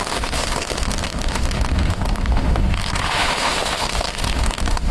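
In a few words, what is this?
slime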